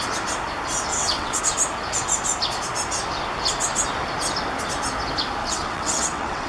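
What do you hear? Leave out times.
Japanese tit fledglings calling.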